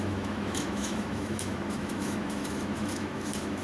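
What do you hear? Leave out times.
Pencil scratching and rubbing along the edge of a foam pattern as it traces onto a rigid insulation-foam block, with a few small clicks, over a steady low hum.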